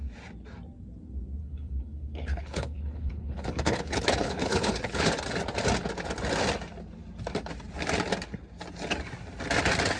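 Paper fast-food bag rustling and crinkling in irregular bursts as hands dig through it, starting about two seconds in.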